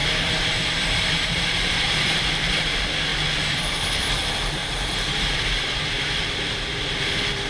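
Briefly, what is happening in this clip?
Sport motorcycle cruising at speed, heavy wind rush over the helmet-mounted camera nearly covering a faint engine drone that slowly rises in pitch.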